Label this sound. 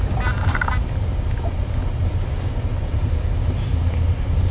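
kitten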